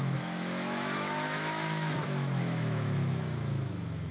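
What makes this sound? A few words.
car exhaust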